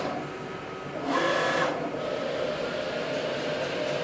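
Roland cutting plotter running a perforated cut: a brief carriage stroke at the start, then a longer whirring move of the cutting carriage with a faint motor whine about one and a half seconds in, settling into a faint steady hum.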